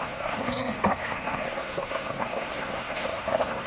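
Thick taro-leaf soup bubbling in a pot on the fire, a steady mass of small pops and plops. There is a single light click just under a second in.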